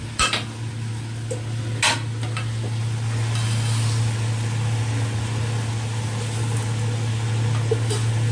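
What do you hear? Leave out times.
Kitchen clatter.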